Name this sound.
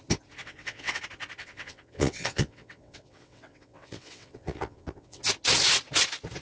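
drill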